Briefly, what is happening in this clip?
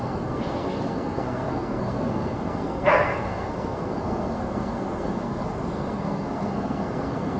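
Steady rush of distant highway traffic under a faint high cricket trill.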